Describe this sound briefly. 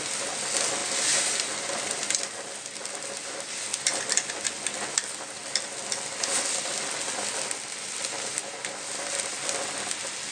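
Seafood fideuà broth bubbling and sizzling steadily in a steel paella pan on a gas burner, with metal tongs now and then clicking and scraping against the pan as the seafood is moved.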